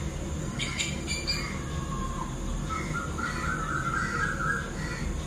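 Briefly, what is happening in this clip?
Birds chirping in the background: a few short chirps, a falling whistle.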